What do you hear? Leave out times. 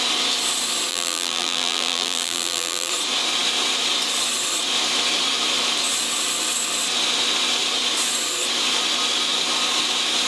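Belt grinder running steadily, with flat knife-handle liner and G10 pieces pressed briefly against the abrasive belt, each touch adding a short scratchy hiss.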